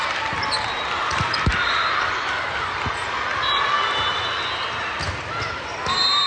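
Volleyball being hit during a rally, several sharp smacks with the loudest about one and a half seconds in. Athletic shoes squeak on the gym floor throughout.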